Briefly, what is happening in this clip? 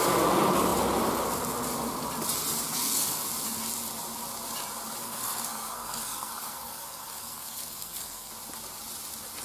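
Sausages, onion slices and cherry tomato halves sizzling on a hot steel hot plate.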